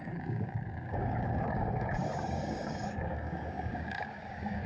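Underwater sound picked up by a diver's camera: a low rumbling wash of water and bubbles that grows louder about a second in, with a short hiss a little after two seconds and a single click near the end.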